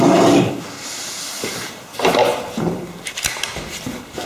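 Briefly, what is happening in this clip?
Gloved hands handling an ISSC M22 pistol and its parts on a wooden shelf: a few clicks and knocks of the gun against the wood.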